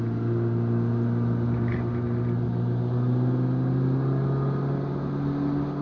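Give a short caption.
2019 VW Golf R's Stage 2-tuned turbocharged 2.0-litre four-cylinder engine pulling under load, its note climbing slowly in pitch.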